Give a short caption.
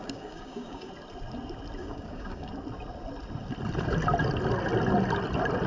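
Scuba diver breathing through a regulator underwater.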